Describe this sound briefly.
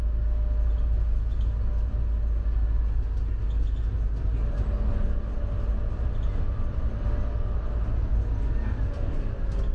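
Airport people-mover train running along its guideway.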